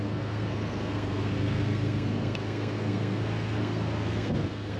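Side-by-side UTV engine running steadily at a low hum while driving on a sandy dirt road, over a steady rushing noise of wind and tyres. A brief knock sounds about four seconds in.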